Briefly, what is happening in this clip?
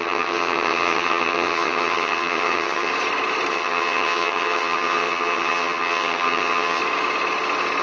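Film projector running, a steady mechanical whir with a few constant hum tones that does not change.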